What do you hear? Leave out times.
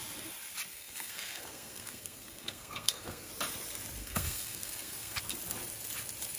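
Chicken and sausages sizzling faintly on a charcoal kettle grill, with scattered crackles and pops and a few clicks of metal tongs on the grate.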